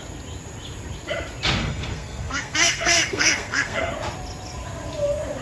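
Domestic ducks calling in a group: a few scattered short calls, busiest around the middle, then one longer call falling slightly in pitch toward the end.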